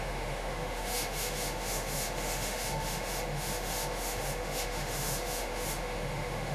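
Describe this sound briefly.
Sanding the painted bilge of a boat's engine room: runs of quick, scratchy strokes over a steady hum.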